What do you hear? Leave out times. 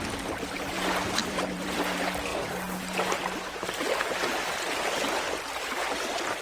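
Small waves lapping against a gravel lakeshore: a steady wash of water broken by many small splashes.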